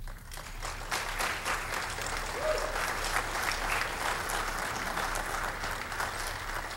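Congregation applauding faintly, many hands clapping. The clapping builds up about a second in and carries on steadily.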